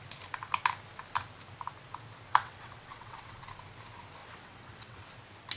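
Irregular light clicks and taps of the Bose SoundDock Portable's plastic housing and its screws being handled as the dock is turned over and the screws are set back in their holes. The clicks come in a cluster over the first few seconds, the sharpest about two and a half seconds in, with a couple more near the end.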